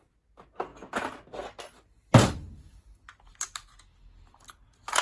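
Small clicks and rattles of nails and the sliding aluminium magazine of a cordless nail and staple gun being handled while it is loaded. A single loud knock comes about two and a half seconds in, and a sharp click near the end.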